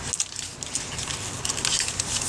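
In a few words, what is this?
tape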